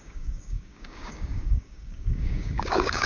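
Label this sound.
fish splashing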